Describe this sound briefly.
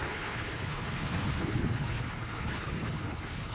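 Insects trilling steadily at a very high pitch.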